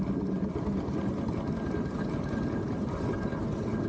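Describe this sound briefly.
Steam traction engine standing with its fire opened up to raise steam pressure: a steady, fast, even mechanical clatter over a hiss.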